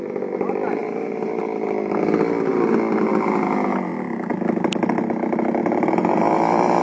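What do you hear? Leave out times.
A small two-stroke chainsaw engine fitted to a bicycle as a homemade moped motor, running and revving as the bike is ridden.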